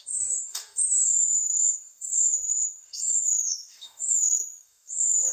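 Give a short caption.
Baby gray squirrel squealing: a run of about six loud, very high-pitched calls in quick succession, each sliding down in pitch.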